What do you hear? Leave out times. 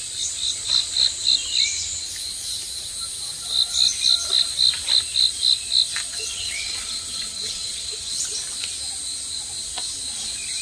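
Steady high-pitched drone of insects in the forest.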